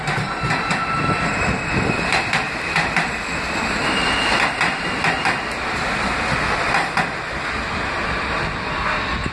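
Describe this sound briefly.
R160 subway train running on the rails, its wheels clicking irregularly over rail joints.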